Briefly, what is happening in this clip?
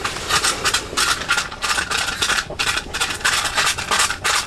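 A small dog scuffling and nosing at a minnow bucket in loose snow, eating the minnows: irregular quick scratchy scuffs and crunches.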